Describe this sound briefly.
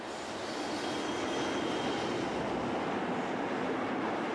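A convoy of British Rail diesel locomotives, led by a Class 40 with its 16-cylinder English Electric engine, runs past close by. Engine noise and wheel rumble grow louder as it approaches and stay loud as the locomotives pass.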